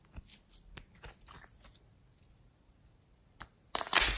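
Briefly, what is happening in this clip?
Thick blue slime squeezed out of a plastic bottle-shaped container and dropping into a glass bowl: wet, sticky crackling and popping clicks.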